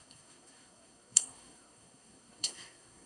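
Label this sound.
keyboard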